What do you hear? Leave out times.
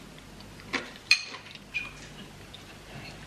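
Metal spoon clinking and scraping against a ceramic bowl as yogurt is spooned in and granola stirred, in scattered sharp clicks, some ringing briefly.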